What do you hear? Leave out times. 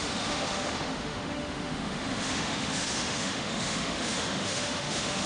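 Bystronic Byspeed 4.4 kW CO2 laser cutting machine running: a loud, steady machine noise.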